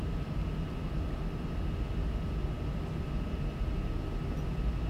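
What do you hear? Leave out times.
Steady low rumble of room background noise, with a faint steady high whine above it.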